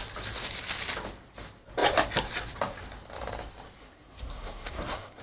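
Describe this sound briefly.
Cardboard trading-card box being opened by hand: uneven tearing, scratching and rustling as its flaps are pulled open and the stack of foil card packs is slid out.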